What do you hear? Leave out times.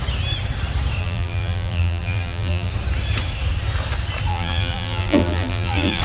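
Outdoor insect ambience: a steady high-pitched insect drone over a low background rumble.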